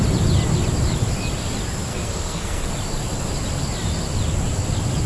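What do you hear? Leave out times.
Edited jungle-ruins ambience.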